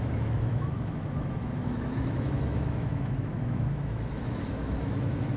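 Semi truck's diesel engine running with a steady low rumble, heard from inside the cab as the truck drives through a yard, with road noise over it.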